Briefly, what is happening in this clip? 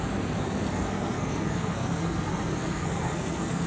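Steel hot rolling mill at work: the loud steady din of rolling stands and roller tables as a red-hot bar runs through, with a low hum and a hiss.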